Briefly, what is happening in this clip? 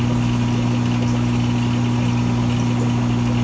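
Aquarium filter and air equipment running: a steady low hum with water bubbling and trickling in the tank.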